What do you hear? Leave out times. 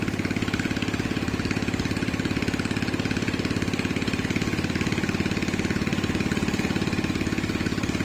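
Engine-driven water pump running steadily, pumping water out of a nearly drained fish pond.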